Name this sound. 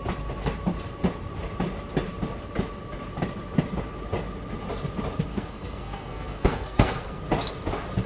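train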